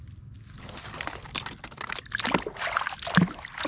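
A hand sloshing and splashing in a plastic tub of muddy water, in irregular splashes that grow stronger after the first second.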